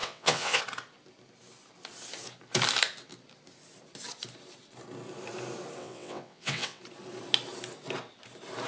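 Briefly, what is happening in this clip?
Brown kraft paper being folded and its creases pressed down by hand on a cutting mat: irregular rustling and crackling with sharp clicks and taps.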